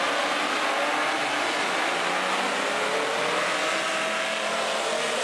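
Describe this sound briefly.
A pack of dirt-track racing cars under hard throttle, many engines revving at once, their pitches rising and falling over one another.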